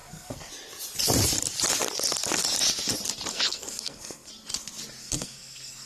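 Handling noise of a handheld phone: a dense run of crackles and scrapes as fingers rub near its microphone, lasting about four seconds and ending with one sharp click.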